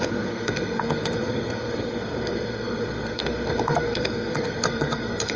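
Typing on a laptop keyboard: a few scattered keystrokes, then a quicker run of key taps from just past halfway, one of them louder about two-thirds in.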